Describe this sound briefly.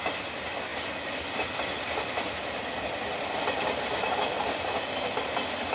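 Freight train wagons rolling steadily past: a continuous rumble of steel wheels on rail, with the repeated clickety-clack of wheels crossing rail joints. The wagons are container flats and curtain-sided wagons.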